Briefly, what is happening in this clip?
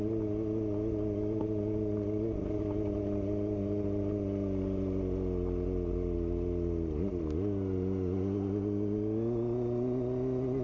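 Kawasaki ZX-25R's 250 cc inline-four engine under way at low speed, the revs climbing and dropping back several times as the rider works the throttle and gears.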